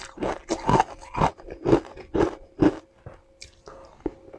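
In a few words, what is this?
ice crunching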